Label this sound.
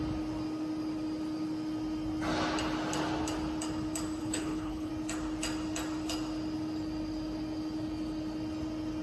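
hammer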